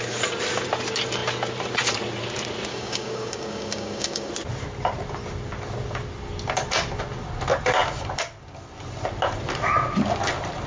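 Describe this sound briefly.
Hard plastic pressure-washer parts being handled and fitted together.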